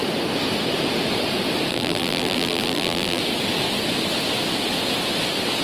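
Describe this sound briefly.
Loud, steady rush of water released through the Ocoee No. 2 dam and churning into whitewater below.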